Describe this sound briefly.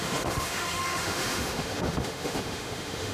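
WAM4 electric locomotive's horn sounding a long continuous honk, heard from a coach of the train it is hauling at speed.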